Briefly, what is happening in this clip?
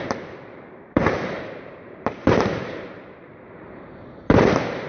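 Fireworks display.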